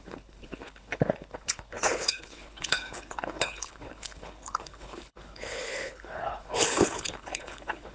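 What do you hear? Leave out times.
Close-up eating sounds: wet chewing and mouth smacks on soft, saucy wide flat noodles and eggplant.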